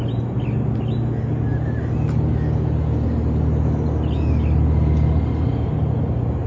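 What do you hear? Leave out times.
Steady low engine drone.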